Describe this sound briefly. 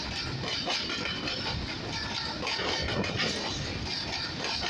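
Covered box wagons of a long freight train rolling past close by, their wheels clicking over the rail joints in a steady rumble.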